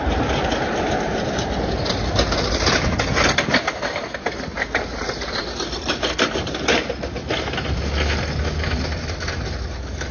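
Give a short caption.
Street traffic noise with a steady low rumble.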